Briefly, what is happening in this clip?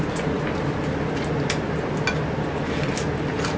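Small dog eating leftovers off a glass plate: wet chewing and licking with irregular sharp clicks.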